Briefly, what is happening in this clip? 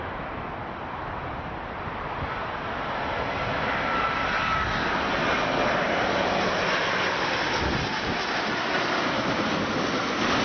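Airbus A350-1000's Rolls-Royce Trent XWB turbofans on final approach, passing low overhead.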